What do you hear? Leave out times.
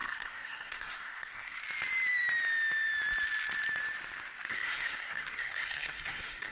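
Many distant fireworks and firecrackers going off across a city, a steady crackle of pops and bangs.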